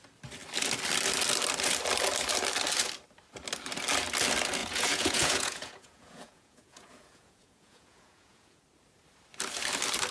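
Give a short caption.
Tissue wrapping paper crinkling and rustling as a cardboard shoebox is opened and the paper is pulled back from the sneakers.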